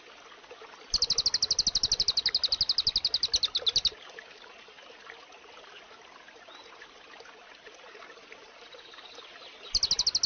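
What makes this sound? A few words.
songbird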